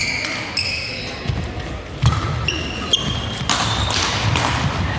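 Badminton rally on a sprung wooden hall floor: sports shoes squeaking in short high-pitched chirps as the players lunge and turn, with footfalls and a few sharp racket hits on the shuttlecock, the sharpest near the end.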